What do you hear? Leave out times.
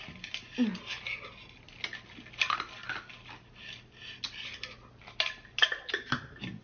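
Metal straw clinking and scraping against a stainless steel insulated tumbler and its lid: a run of irregular sharp clinks.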